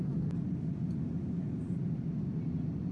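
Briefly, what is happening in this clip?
Steady, deep rumble of a Boeing 787-9 airliner in flight, heard from inside the passenger cabin: the even roar of engines and airflow.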